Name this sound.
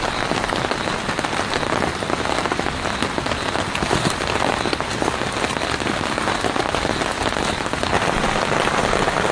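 rain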